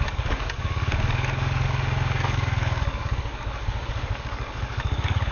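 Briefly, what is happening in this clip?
A small engine running steadily with a low, even beat.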